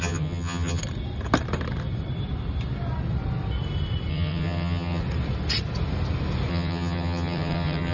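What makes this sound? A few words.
ice crushing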